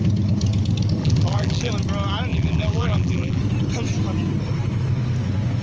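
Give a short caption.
Car engines and exhausts running and revving as vehicles drive past, with exhaust notes that rise and fall over a steady low engine drone.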